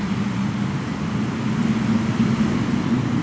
Trachilos, Crete, wind in electric wires
the day was windy and there's kind of aeolian harp in the wires....
Trachilos, Greece, 30 April 2019, ~13:00